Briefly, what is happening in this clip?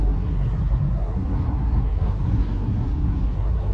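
Passenger boat's engine running steadily under way: a continuous low drone heard on board.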